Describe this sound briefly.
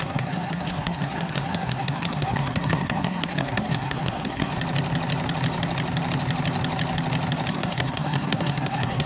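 Domestic sewing machine stitching steadily, fitted with an overlock presser foot whose blade trims the fabric edge as it sews: a constant motor hum under a rapid, even needle clatter.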